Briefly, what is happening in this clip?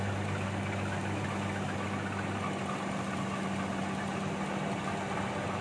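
Kubota DC-70 rice combine harvester running steadily under load while it cuts and threshes rice: a continuous diesel engine hum mixed with the clatter of its cutting and threshing machinery.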